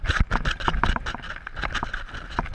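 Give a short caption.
Mountain bike rattling over a rough, dusty dirt trail at speed: a continuous dense run of small knocks and clatter from the bike, with louder jolts now and then.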